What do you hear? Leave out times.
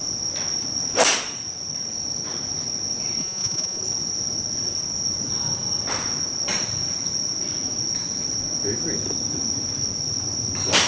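Night insects trilling in one steady high tone, with the sharp click of iron shots striking golf balls at a driving range.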